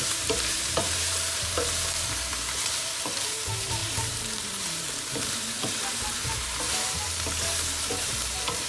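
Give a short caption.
Chopped tripe and liver sizzling in a nonstick wok with sautéed onion and garlic.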